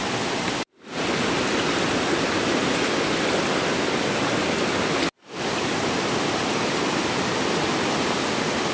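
Steady rush of a swollen, fast-flowing muddy river, broken twice by a sudden silent gap of a fraction of a second.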